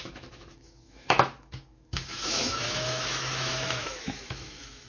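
Small battery desk vacuum running for about two seconds, its whine rising and then falling, as it is passed over a scratch-off page to pick up the shavings. Before it come light scratching and one sharp knock.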